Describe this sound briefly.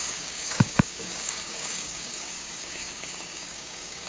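Onion, tomato and spice masala sizzling gently in oil in a pan over a gas flame as a wooden spatula stirs it, a steady soft hiss.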